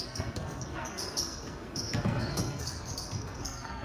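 Basketball bouncing on a hardwood gym floor during play, with short high sneaker squeaks scattered throughout.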